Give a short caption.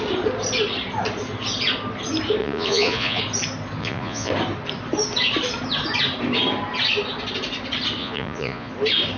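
Close-up mouth sounds of eating boiled banana blossom by hand.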